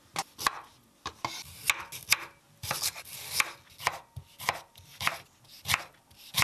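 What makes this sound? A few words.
knife chopping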